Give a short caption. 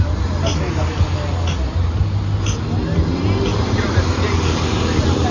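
Cars driving slowly past at close range over a steady low rumble.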